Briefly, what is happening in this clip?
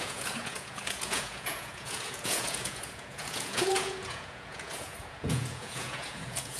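Plastic mailer bags crinkling and rustling irregularly as they are pulled open and handled.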